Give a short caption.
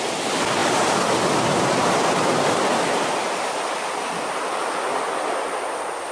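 Sea waves breaking and washing up a beach.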